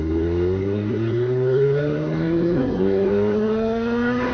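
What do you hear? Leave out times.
Kawasaki Ninja H2's supercharged inline-four, fitted with an aftermarket Brock's exhaust, accelerating from a pull-away. Its engine note climbs steadily in pitch.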